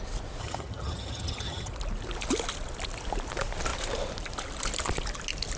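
Hooked rainbow trout splashing at the creek's surface as it is played in on a spinning rod, over steady moving-water noise, with sharp splashes about four and a half seconds in and a louder splash near the end.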